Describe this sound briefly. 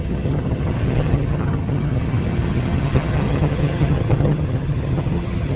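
Honda Innova 125's small single-cylinder four-stroke engine running steadily under load as the scooter climbs, pulling nicely, over a heavy rumble of wind and road noise.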